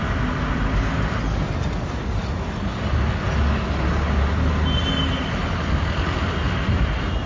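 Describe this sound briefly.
City street traffic: a continuous rumble of vehicle engines and road noise.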